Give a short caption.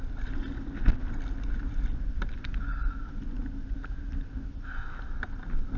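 Wind rumbling on the microphone over water lapping and splashing against a kayak hull, with several sharp clicks and knocks.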